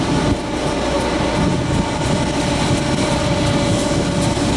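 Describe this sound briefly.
An EMD GF6C electric locomotive running, heard from its cab.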